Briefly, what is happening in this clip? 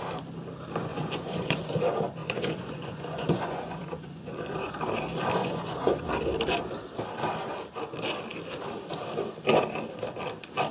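Steel recoil-starter spring of a Honda GX engine being coiled by hand into its plastic pulley: scattered small clicks and scrapes of the metal spring rubbing and snapping against the plastic.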